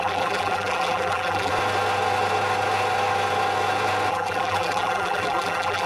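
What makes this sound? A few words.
drill press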